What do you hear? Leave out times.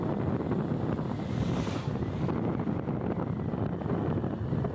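Steady wind rumble buffeting the microphone of a moving motorcycle, mixed with the bike's running and road noise.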